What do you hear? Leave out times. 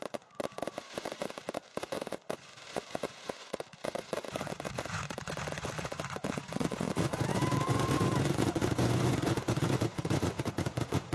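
Aerial fireworks going off.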